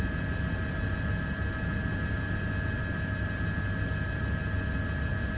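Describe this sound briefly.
Steady drone of an aircraft in flight: an even low rumble with a constant high whine above it.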